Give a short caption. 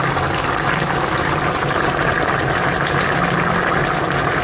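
A pot of pork ribs in tomato sauce bubbling steadily at a simmer, a continuous fine crackle of bursting bubbles.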